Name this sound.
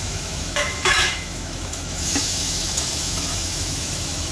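frying pan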